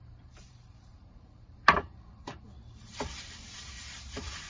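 Food-prep handling at a small kitchen counter: a few sharp knocks and clicks of dishes and utensils being handled, the loudest about one and a half seconds in, over a steady low hum, with a faint hiss coming in about two and a half seconds in.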